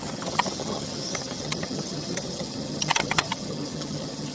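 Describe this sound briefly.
Camera handling noise: scattered sharp clicks and knocks over a steady outdoor background.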